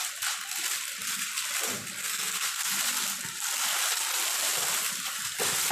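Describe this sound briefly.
Thin clear plastic bag crinkling and rustling as it is pulled over and smoothed around a box.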